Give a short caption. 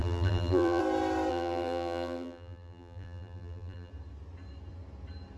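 Kansas City Southern diesel freight locomotives passing close with a steady low engine and wheel rumble. The lead unit's multi-chime air horn sounds long, long, short, long.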